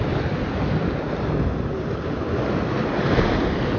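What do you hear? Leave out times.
Sea waves washing against a rocky shore, with wind buffeting the microphone.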